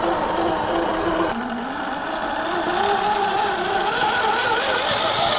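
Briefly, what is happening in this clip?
Scale RC crawler's electric motor and geared drivetrain whining, the pitch wavering and rising and falling with the throttle as it climbs over dirt.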